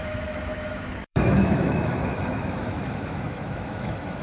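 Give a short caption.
Open-top heritage tram approaching and passing close by on street track.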